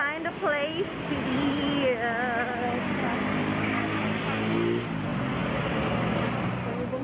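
Busy outdoor ambience: people's voices mixed with motor vehicle noise, with an engine-like hum rising slowly in pitch through the middle.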